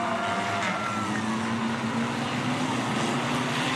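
A pack of racing Reliant Robin three-wheelers, their small engines running together as they race around the bend, with a brief high squeal that slides in pitch near the start.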